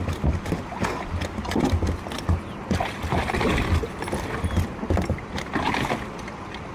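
Irregular knocks, taps and rattles of gear being handled aboard a small fishing boat, a few sharp strikes a second over a steady background hiss.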